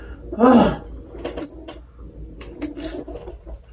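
A woman's short, loud vocal sound about half a second in, then quieter scattered clicks and crackles of chewing as she eats crunchy nacho chips.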